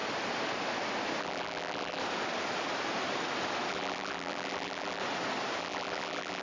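Mountain creek cascading over boulders: a steady rush of white water.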